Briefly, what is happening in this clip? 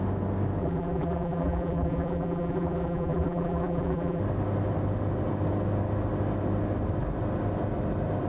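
Ferrari F430's V8 engine heard from inside the cabin, running at a fairly steady pitch with road and tyre noise underneath.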